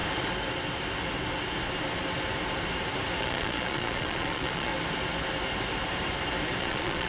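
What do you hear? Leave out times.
Fouga Magister's twin Turbomeca Marboré turbojets heard from inside the cockpit in flight: a steady, even rush of jet noise with several faint steady whining tones over it.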